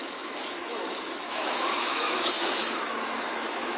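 Steady hissing background noise of a large industrial shop hall, swelling louder for about a second and a half in the middle.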